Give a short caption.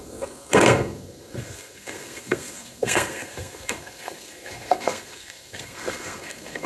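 Irregular knocks, clicks and thunks of hand tools and a chainsaw being handled and set down on a desk as the saw is taken apart.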